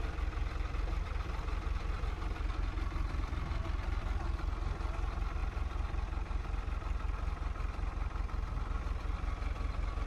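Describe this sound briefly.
Mahindra Arjun 555 tractor's diesel engine running steadily at low revs, an even, throbbing engine note.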